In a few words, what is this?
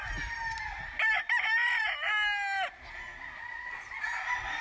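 rooster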